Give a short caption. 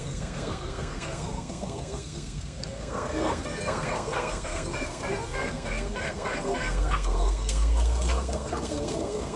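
A flock of free-range chickens clucking and calling, many short calls overlapping.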